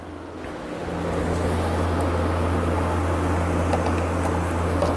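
An electric motor in a woodshop hums steadily. The hum swells in about a second in and then holds, and there is a sharp click near the end.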